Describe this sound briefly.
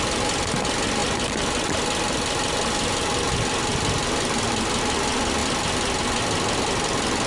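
Subaru EJ25 2.5-litre flat-four (boxer) engine idling steadily.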